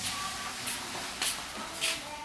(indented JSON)
{
  "title": "Mapia- Amazonas, Brazilië - women singing while handling the chakruna leaves",
  "date": "1996-07-07 08:24:00",
  "description": "Ayahuasca is made of two main ingredients: the DMT containing vine Banesteriopsis caapi and the leaves of the chakruna - Psychotria viridis. The men prepare the vines, while the women of the church prepare the leaves. In this recording we can hear the women singing in distance while we, the men, are scraping the vine.(men and women are seperated during preparing and drinking the brew.)",
  "latitude": "-8.46",
  "longitude": "-67.44",
  "altitude": "103",
  "timezone": "America/Manaus"
}